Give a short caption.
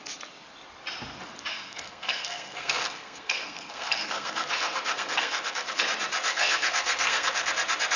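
Sandpaper rubbing back and forth on a 5160 steel knife blade in fast, even strokes.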